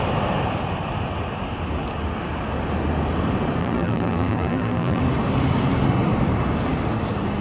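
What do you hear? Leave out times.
Boeing 737-300's CFM56-3 jet engines running at low taxi power, a steady rushing jet noise.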